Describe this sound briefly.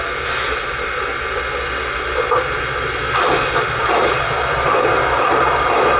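Tsunami2 steam sound decoder playing through a small speaker in a model rotary snowplow.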